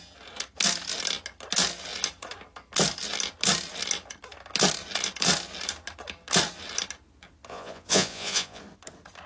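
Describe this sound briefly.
Shōwa-era Yonezawa handheld pachinko toy being played: the spring plunger is snapped and small steel balls click and clatter off the pins and the clear plastic cover. Irregular sharp clicks, with a couple of longer stretches of dense rattling as balls run down through the pins.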